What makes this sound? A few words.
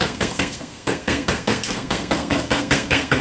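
foil dabbing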